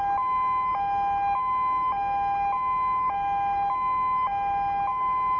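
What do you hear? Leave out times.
Fire engine sirens sounded in tribute.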